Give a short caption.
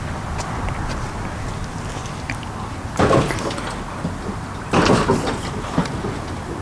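Lowrider hydraulic suspension being let down.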